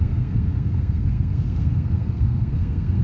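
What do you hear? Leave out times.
Cabin noise of a Boeing 787 airliner descending on approach: a steady low rumble of engines and airflow heard from inside the cabin, without change.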